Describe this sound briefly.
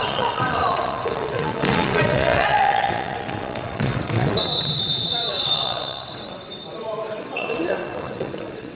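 Futsal being played in an echoing sports hall: players calling out, and the ball being kicked and bouncing on the wooden floor.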